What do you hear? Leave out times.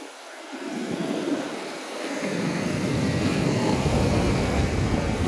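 Rough surf breaking and washing up a sandy beach, a steady rushing wash.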